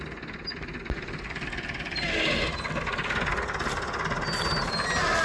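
IMT 577 DV tractor's diesel engine running in the background, fairly quiet and growing somewhat louder in the second half. A single sharp click about half a second in.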